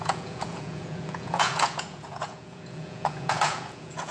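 LED bulbs being handled on a wooden table: a string of light clinks and knocks as they are picked up, set down and bumped together, the loudest clusters about one and a half and three and a half seconds in. A low steady hum runs underneath.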